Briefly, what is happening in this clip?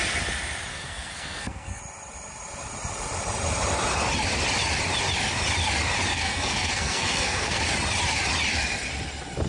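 Avanti West Coast Class 390 Pendolino electric train passing through at speed.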